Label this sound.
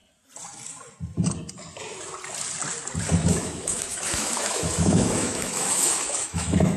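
water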